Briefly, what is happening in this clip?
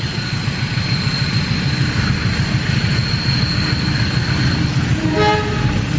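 Diesel-electric locomotive hauling a passenger train approaching and passing close by, its engine noise low and steady and growing louder as it nears.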